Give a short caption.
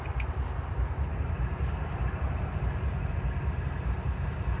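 Diesel freight locomotives running, a steady low rumble.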